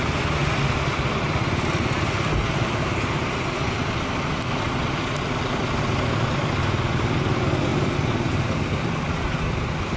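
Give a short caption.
Diesel engines of large coach buses running at low speed as the buses manoeuvre, a steady low rumble.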